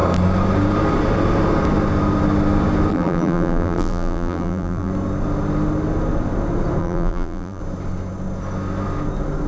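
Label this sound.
bus engine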